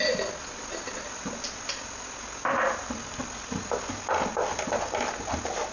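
Wooden spatula stirring and scraping thick jackfruit halwa paste in a nonstick kadai: faint at first, then a series of short scrapes and knocks starting about two and a half seconds in.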